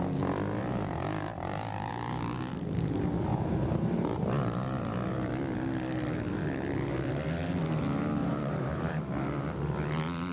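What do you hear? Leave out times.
Motocross bikes racing on a dirt track, their engines revving up and down as they are ridden through corners and over jumps. The engine sound changes abruptly several times.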